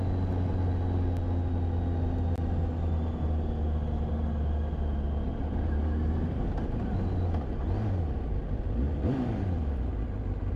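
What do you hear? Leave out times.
Kawasaki Ninja sportbike engine running at low, steady revs under way.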